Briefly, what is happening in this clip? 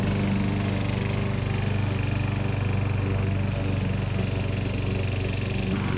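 Walk-behind rotary lawn mower's small petrol engine running steadily while mowing.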